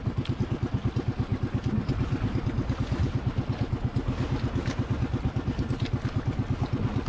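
A small boat engine running steadily at a constant speed, with a rapid, even low thudding of about eight beats a second.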